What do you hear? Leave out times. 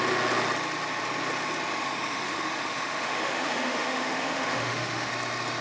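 iRobot Roomba S9+ robot vacuum running: a steady motor whine over a whirring hiss.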